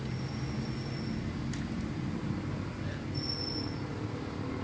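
A motor or engine running steadily with a low hum, with two brief high-pitched squeaks, one about a third of a second in and one past the three-second mark.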